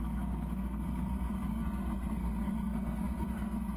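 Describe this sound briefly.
Drag car's engine running steadily at low revs with no revving, heard from inside the cabin.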